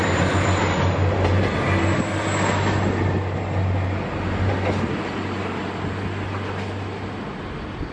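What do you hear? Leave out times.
A JR Hokkaido Super Tokachi diesel limited express train, five cars, runs past: a steady low engine drone and rolling wheel noise.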